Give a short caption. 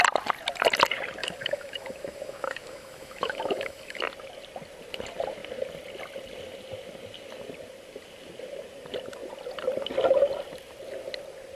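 Muffled underwater water noise heard through a sealed waterproof camera housing: gurgling and bubbling with scattered small clicks.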